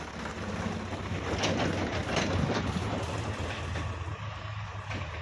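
Diesel tractor engine running steadily under load as it tows a loaded trolley past over a rough dirt track, with the trolley rattling and clattering. The clatter is loudest about one and a half to two and a half seconds in, then eases a little as the tractor draws away.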